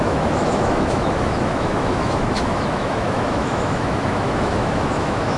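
Steady outdoor rushing noise with faint, short bird chirps here and there.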